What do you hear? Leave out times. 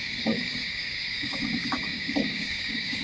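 Steady chorus of night insects droning throughout, with irregular soft rustles and thumps close to the microphone.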